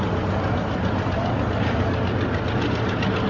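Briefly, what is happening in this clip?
Passenger train under way, heard from an open coach door: a steady rumble of the coaches and wheels on the rails, over the low drone of the diesel locomotive at the head of the train.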